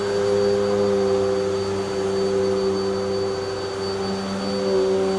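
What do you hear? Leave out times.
Vax Zoom Pet U87-ZM-P 1800W upright vacuum cleaner running steadily as it is pushed over carpet. Its motor note wavers slightly in pitch, with a thin high whine above it.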